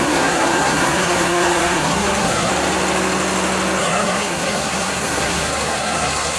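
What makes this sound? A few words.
tractor engine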